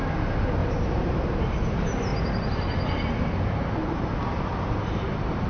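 Steady low city background rumble, with a brief high chirping trill, a falling note then a quick run of short notes, about one and a half seconds in.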